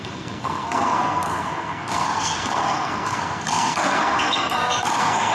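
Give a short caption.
One-wall handball rally.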